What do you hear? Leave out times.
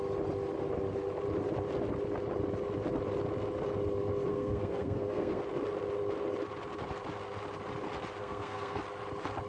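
Small outboard motor pushing an aluminium jon boat skiff, running with a steady hum over wind and water noise.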